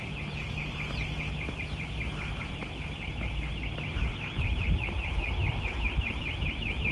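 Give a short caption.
A steady high buzzing trill, rapidly pulsing, over a low rumble of outdoor noise.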